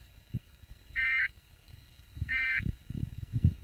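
Weather-radio SAME end-of-message data bursts: three short bursts of warbling data tones about 1.3 s apart, marking the end of the alert. Irregular low crackles and knocks in the second half.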